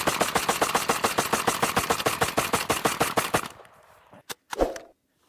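Fostech Origin 12 semi-automatic 12-gauge shotgun fired in a very fast string, about eight shots a second, stopping just before three and a half seconds in. Two separate knocks follow about a second later.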